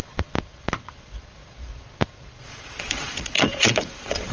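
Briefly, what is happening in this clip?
Sharp plastic clicks of buttons being pressed on a Volkswagen Touareg's RCD 550 radio head unit.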